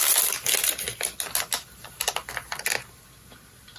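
A paper store receipt rustling and crinkling as it is picked up and handled: a burst of rustle at the start, then a quick run of sharp light ticks and crackles for about three seconds before it settles.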